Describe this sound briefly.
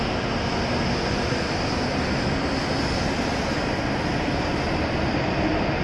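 W7 series Shinkansen train pulling out and gathering speed, its electric traction motors whining in a slowly rising pitch over the steady noise of the cars rolling past.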